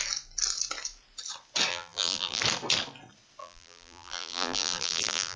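Irregular small clicks, taps and scrapes of laptop parts being handled during disassembly, coming in short clusters with a brief lull about three seconds in.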